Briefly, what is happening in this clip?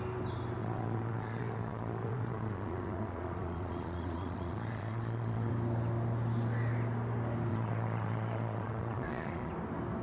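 Outdoor background: a steady low hum with scattered faint bird calls, harsh cawing calls among them.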